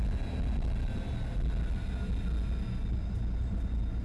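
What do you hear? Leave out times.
Tram running along the track, a loud steady rumble.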